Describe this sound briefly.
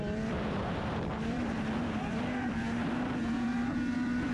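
2003 Polaris RMK 700's two-stroke twin engine running hard as the snowmobile climbs through snow, its pitch rising and falling with the throttle.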